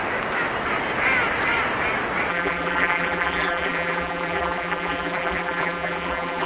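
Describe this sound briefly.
A large flock of ducks calling together, heard faintly.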